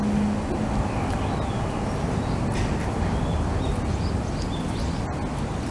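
Steady outdoor background noise with a few faint bird chirps scattered through it.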